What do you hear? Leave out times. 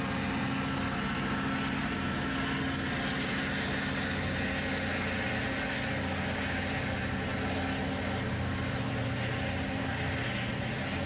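MARC commuter train's diesel locomotives running under power as the train rolls by: a steady low diesel engine drone. The rear MP36PH-3C locomotive works hard as the train pulls away, putting out black exhaust smoke.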